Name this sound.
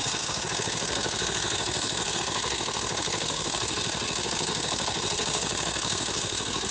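mini bike engine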